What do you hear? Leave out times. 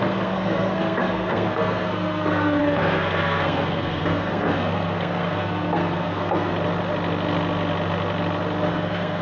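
Diesel engine of a CASE backhoe loader running steadily while it works its hydraulic arm, with sharp knocks of rocks landing in a steel tractor trolley several times.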